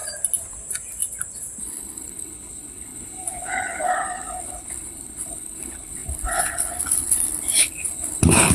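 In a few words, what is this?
animal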